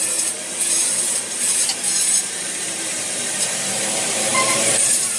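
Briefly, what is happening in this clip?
Irregular hand scraping and rubbing on the stainless steel tube frame of a window grill, with scattered light taps and clicks.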